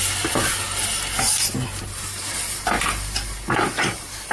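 Irregular knocks and scrapes of a sponge and a wooden spoon against a stainless steel pot as a thick corn-starch paste (agidi) is worked, with a cluster of sharper knocks in the second half.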